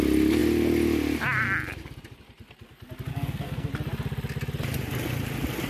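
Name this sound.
motorcycle engine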